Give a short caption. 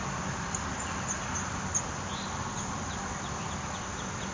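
Steady, high-pitched chorus of insects such as crickets.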